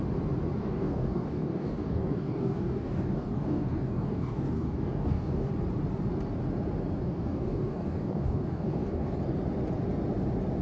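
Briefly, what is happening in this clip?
Cabin noise of an Airbus A350-900 in flight: a steady low rush of airflow and its Rolls-Royce Trent XWB engines.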